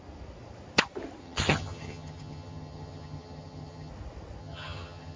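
Two sharp cracks about half a second apart, the second louder and fuller: a steel longsword slicing through a soda-bottle cutting target.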